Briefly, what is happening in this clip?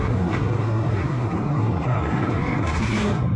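Race car's engine heard from inside the cockpit at racing speed on a dirt oval, its revs rising and falling over and over as it accelerates and backs off.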